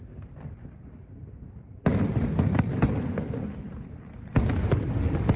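Aerial firework shells bursting in two volleys, each starting with a sudden loud boom followed by several sharp cracks and a low rumble that fades.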